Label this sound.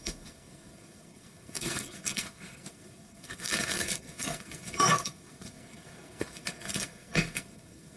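pastry crust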